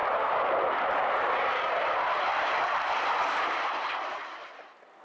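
MiG-29 Fulcrum fighter's twin jet engines: loud, steady jet noise as the aircraft flies past, fading away near the end.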